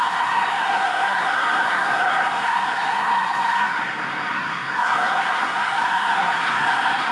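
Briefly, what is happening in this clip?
Multi-chime diesel horn played through an HO scale model locomotive's sound decoder speaker, sounding two long blasts.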